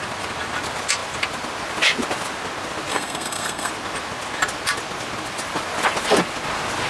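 Light, sharp clicks and taps of steel main bearing shells being handled and pushed into the main saddles of a 5.7 HEMI engine block by gloved hands, about half a dozen in all, the loudest about a second and two seconds in, with a small cluster near the end.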